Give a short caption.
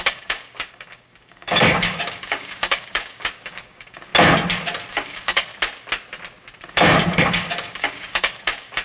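Two sharp metallic clanks with a short ringing tone.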